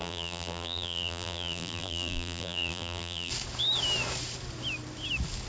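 Attwater's prairie-chicken chicks peeping: a quick, uneven series of short, high, down-slurred peeps, two or three a second, with a couple of longer ones.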